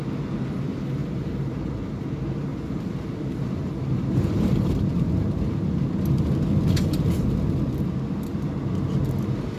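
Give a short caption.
Steady low rumble of engine and tyre noise inside a moving car's cabin.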